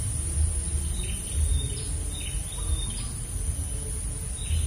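Outdoor ambience: small birds chirping in short, high calls every second or so over a steady low rumble.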